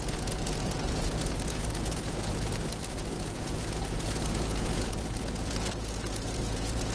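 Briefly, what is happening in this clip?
Rain falling on a car's windshield and roof, with tyres hissing on the wet highway and a steady low road drone, heard from inside the cabin.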